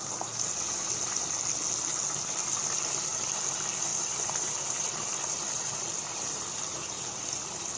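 Fish head halves frying in hot oil in a nonstick pan: a steady sizzle of bubbling oil, which stops abruptly near the end.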